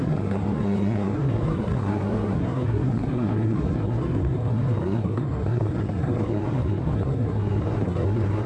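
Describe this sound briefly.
Steady loud noise with a low, even hum underneath, unchanging throughout; nothing stands out from it.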